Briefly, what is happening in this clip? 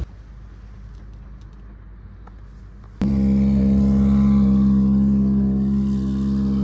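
A low outdoor rumble.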